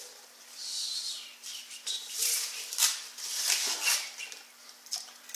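Foam packing wrap and a cardboard box rustling and crinkling in several short spells as a boxed part is unwrapped and lifted out by hand.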